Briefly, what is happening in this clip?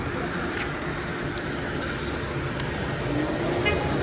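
Steady road and wind noise from a moving electric kick scooter.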